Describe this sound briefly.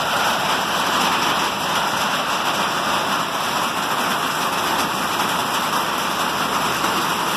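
Steady rain: an even, continuous hiss of rainfall with no breaks.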